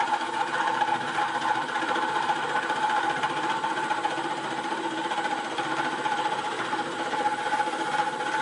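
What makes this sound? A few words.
lathe drilling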